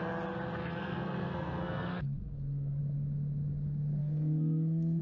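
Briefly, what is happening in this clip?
Toyota Corolla GTi's 4A-GE twin-cam four-cylinder engine heard from inside the cabin while lapping a race track, revving hard with the pitch climbing through each gear and dropping sharply at the upshifts.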